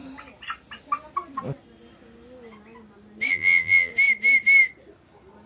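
Aseel hen clucking in a quick run of short notes, then six loud, evenly spaced high-pitched chirps, about four a second, past the middle.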